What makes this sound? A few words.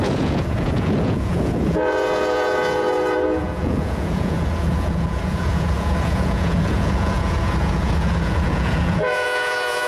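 train horn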